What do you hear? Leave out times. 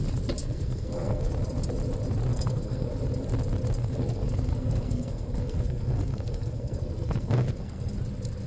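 Steady low rumble of travel along a rain-soaked road.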